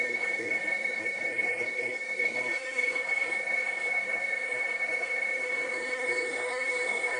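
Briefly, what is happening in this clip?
An electric workshop machine runs steadily with a whine.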